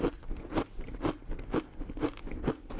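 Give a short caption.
Mouth crunching and chewing frozen crushed ice coated in matcha powder, picked up close by a lapel microphone.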